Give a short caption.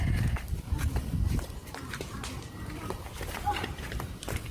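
Footsteps hopping on a concrete pavement: irregular light knocks and scuffs, over a low rumble of the phone being carried.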